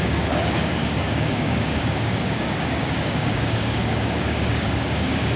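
Steady low drone of a 42-metre catamaran fast ferry's engines running at low power as it manoeuvres off its berth, over an even rushing hiss of water and wind.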